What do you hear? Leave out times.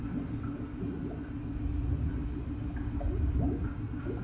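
A steady low drone note held throughout over a dense rumbling noise, with a few short rising sweeps: the video's experimental noise soundtrack.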